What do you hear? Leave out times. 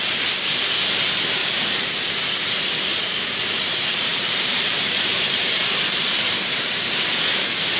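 Air-driven gravity-feed spray gun spraying primer.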